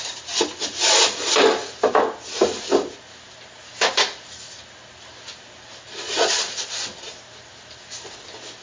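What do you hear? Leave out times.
Thin slotted boards of a divider insert sliding into each other's slots, scraping and rubbing in irregular bursts, with a few sharp knocks as the boards are pushed together.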